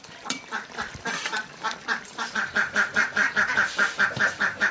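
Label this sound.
duck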